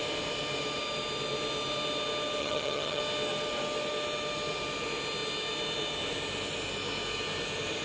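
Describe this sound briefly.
AccTek CNC router with an oscillating knife cutting, its vacuum hold-down table switched on: a steady machine drone with several constant whining tones.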